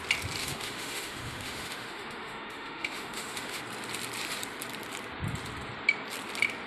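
Plastic wrapping of a mobile phone stand crinkling and rustling as it is handled and unpacked, with scattered crackles and a few sharper ones near the end.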